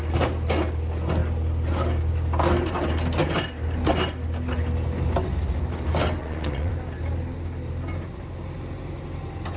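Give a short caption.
CASE 851EX backhoe loader's diesel engine running steadily while the backhoe arm digs, with repeated sharp knocks and clanks from the bucket and arm.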